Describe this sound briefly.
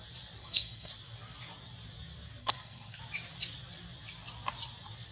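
Infant macaque crying in short, high-pitched squeaks that fall in pitch, coming in two bouts.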